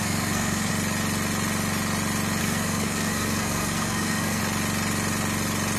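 Sakura Storm D9000E portable generator's engine running steadily under load from a load bank, an even drone that does not change.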